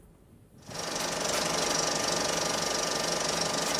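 A steady, rapid mechanical rattle from the soundtrack of an old film excerpt, starting abruptly about a second in after a moment of near silence.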